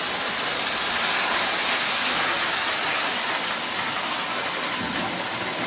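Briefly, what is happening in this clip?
Electric model train running around its track.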